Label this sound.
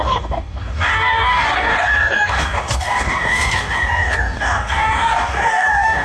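rooster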